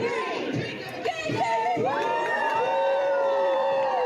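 A group of children shouting and cheering together; from about halfway through, many voices join in one long held cry.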